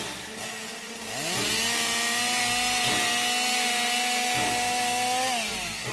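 Chainsaw engine revving. The pitch climbs about one and a half seconds in, holds steady at high revs for about four seconds, then drops away near the end.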